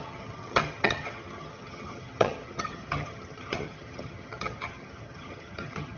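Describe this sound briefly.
A spoon stirring shrimp and chopped vegetables in a cooking pot.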